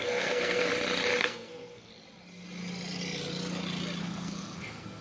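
Street traffic with motor vehicle engines running: a steady engine hum cuts off abruptly about one and a half seconds in, and another lower engine hum comes up a second later.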